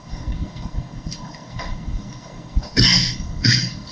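A person coughing twice in quick succession about three seconds in, the first cough the louder and longer.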